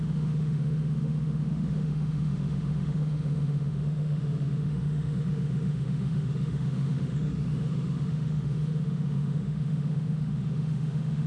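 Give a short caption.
Freshly rebuilt twin-turbo V8 in a 1998 Saleen Mustang running at a steady speed on its first run after the rebuild.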